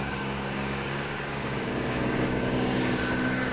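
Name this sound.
snowmobile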